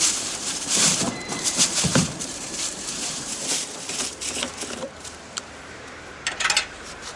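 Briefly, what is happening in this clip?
Plastic bag rustling and clicks of handling at the fuel dispenser.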